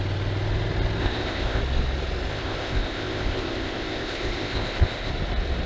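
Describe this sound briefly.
Motorcycle engine running at a low, steady road speed.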